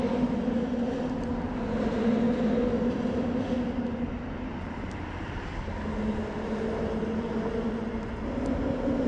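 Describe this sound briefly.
Engine drone from passing motor traffic.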